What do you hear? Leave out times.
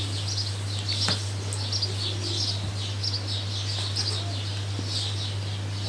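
Small birds chirping in quick, irregular high calls, over a steady low hum.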